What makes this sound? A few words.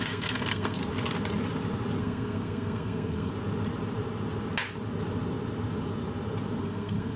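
fan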